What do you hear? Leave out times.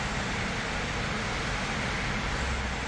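Steady road and engine noise heard from inside a taxi driving through a road tunnel.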